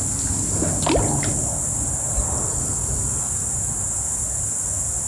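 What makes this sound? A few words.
insects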